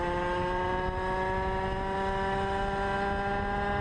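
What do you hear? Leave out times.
Go-Ped GTR scooter's small two-stroke engine running under way. Its pitch rises.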